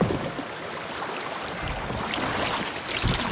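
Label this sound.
kayak paddle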